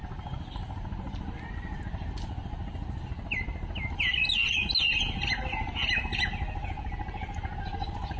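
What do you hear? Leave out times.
Bird chirping.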